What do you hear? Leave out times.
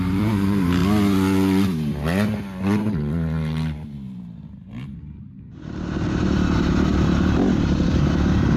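Motocross dirt bike engine revving up and down repeatedly as it is ridden, with rushing noise.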